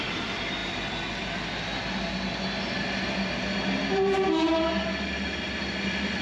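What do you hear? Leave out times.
Diesel locomotive hauling a train of ore wagons, running steadily and growing louder as it approaches.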